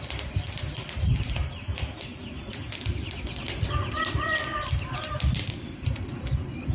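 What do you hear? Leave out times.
Wood campfire burning.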